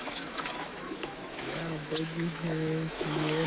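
Insects chirring steadily in a high, even band. About one and a half seconds in, a low voice comes in with long held notes.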